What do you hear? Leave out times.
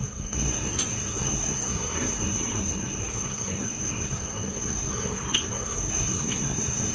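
Insects chirring in a steady, unbroken high-pitched trill, with a few faint sharp clicks as the hard, scaly skin of a snake fruit is peeled by hand.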